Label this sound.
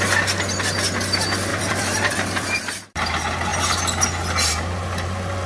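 heavy machinery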